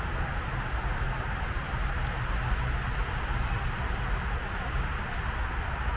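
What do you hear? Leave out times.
Steady low rumble and hiss of outdoor background noise.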